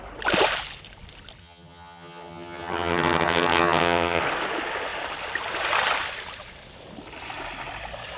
Criel-sur-Mer, France - The sea at Criel beach
Sound of the sea, with waves lapping on the pebbles, at the quiet Criel beach.